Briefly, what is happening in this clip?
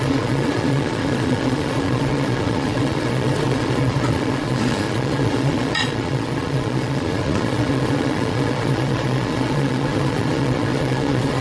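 A steady hum and hiss runs under a wok of hot oil on a gas burner.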